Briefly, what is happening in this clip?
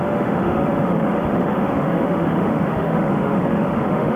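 Paramotor trike's engine and propeller running at a steady cruise in flight: a constant, even drone.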